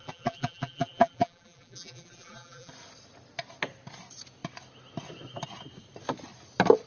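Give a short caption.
Spoon clicking and scraping against a bowl of food while eating.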